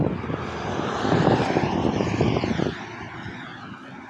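A rushing noise that swells and then fades over a few seconds, over a crackly low rumble on the microphone that drops away about three seconds in.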